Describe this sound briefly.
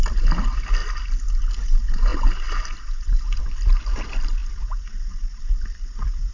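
Kayak paddle strokes in calm river water: scattered small splashes and drips from the blades, over a steady low rumble.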